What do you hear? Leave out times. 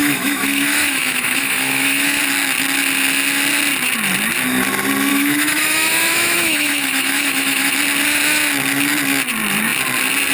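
Formula Student race car's engine heard from on board, its revs climbing under throttle and falling off again, over and over, as the car is driven through the corners of a cone course.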